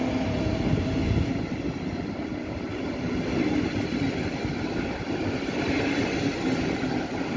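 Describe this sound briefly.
An ICE high-speed train running past on the platform track: a long, steady rush of wheel and running noise with a low hum.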